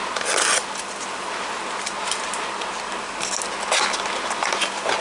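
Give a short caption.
Cardboard box and plastic packaging being handled.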